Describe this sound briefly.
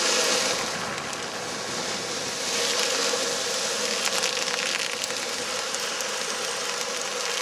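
Longboard's large urethane wheels rolling fast over asphalt.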